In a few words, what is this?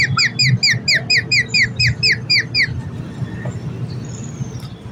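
parakeet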